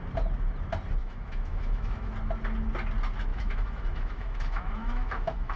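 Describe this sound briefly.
Cabin noise of a stripped, roll-caged race car rolling slowly: the engine running at low revs under a deep rumble, with scattered knocks and rattles.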